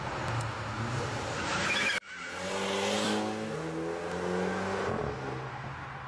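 BMW 330i (G20) 2.0-litre turbocharged four-cylinder engine and exhaust under hard throttle: a rough, noisy stretch for about two seconds, then after a sudden cut the engine accelerating, its pitch climbing in steps through the gears before fading near the end.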